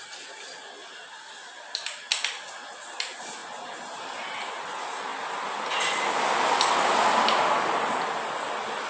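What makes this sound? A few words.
hand tool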